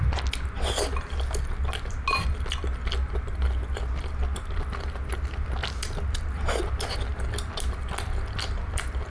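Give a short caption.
Close-miked chewing and wet mouth sounds of someone eating boiled shepherd's-purse dumplings in sauce, with many small clicks and smacks. A steady low hum runs underneath.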